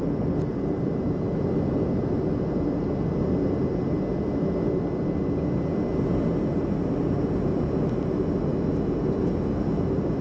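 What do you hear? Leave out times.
Steady low noise of an airplane in flight heard from inside the cabin, engines and rushing air blended into one even roar, with a faint steady high tone above it.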